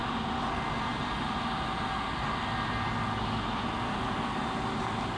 Alyth - Bonnybrook - Manchester, Calgary, AB, Canada - Industrial district